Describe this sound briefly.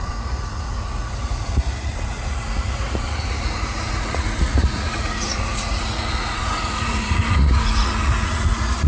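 Electric drivetrain of a Vanquish VS4-10 Origin RC crawler whining as it crawls, its pitch wavering up and down with the throttle.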